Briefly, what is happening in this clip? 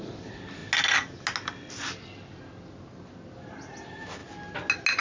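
Light clinks and knocks of a small ceramic bowl being handled while seasonings are added.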